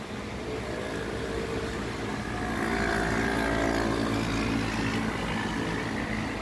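A car passing on the rain-wet road: tyre hiss on wet asphalt with an engine note, swelling to its loudest about three to four seconds in and then fading, over a steady hiss of rain.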